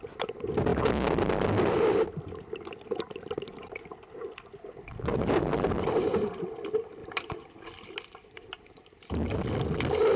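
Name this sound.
diver bubbles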